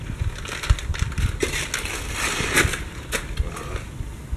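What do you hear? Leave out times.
Irregular crunching, scraping and light clattering of hands-on work on a timber gate post, with a low rumble underneath.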